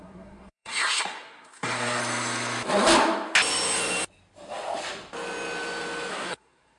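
Woodshop sounds cut together in short clips: swishing hand-plane strokes and a table saw running with a steady hum and cutting through a board. Each clip starts and stops abruptly, and the sound cuts to silence about six and a half seconds in.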